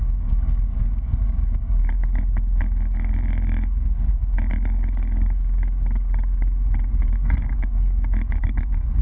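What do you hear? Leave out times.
BMW E30 rally car driving at speed, heard from inside the cabin: the engine gives a loud, steady low drone, mixed with road and tyre noise.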